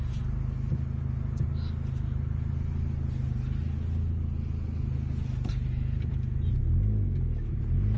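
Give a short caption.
Car engine heard from inside the cabin: a steady drone.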